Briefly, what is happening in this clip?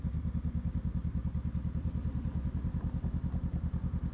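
2021 Honda Rebel 500's parallel-twin engine through a TBR Comp S exhaust, running steadily under way.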